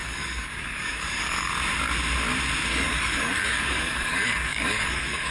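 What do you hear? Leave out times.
2005 Honda CR250R's two-stroke single-cylinder engine revving up and down through the gears, heard close up with heavy wind buffeting on the microphone.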